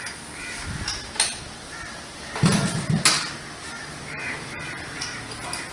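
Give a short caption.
Crows cawing in two quick runs of short repeated calls.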